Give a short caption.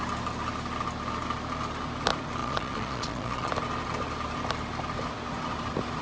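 Metal-tube wind chimes clinking faintly now and then in a light breeze, over a steady low mechanical hum.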